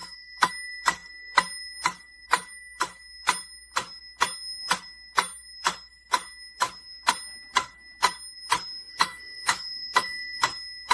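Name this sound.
metronome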